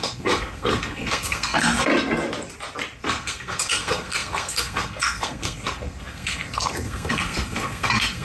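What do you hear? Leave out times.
Two people eating braised chicken.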